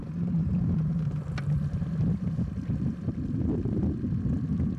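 Boat's outboard motor running steadily at idle: an even, low drone.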